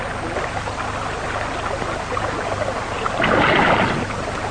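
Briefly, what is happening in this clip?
Steady rush of fast water running over the rocks of a river.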